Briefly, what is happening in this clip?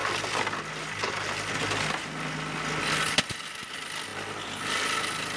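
Damp concrete mix scraped and pressed into a steel hollow-block mould, a gritty scraping over the steady hum of the block machine's motor.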